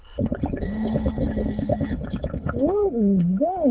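Underwater bubbling from a scuba regulator, starting suddenly about half a second in. Through it comes a muffled voice: first a steady hum, then a sound that glides up and down in pitch near the end.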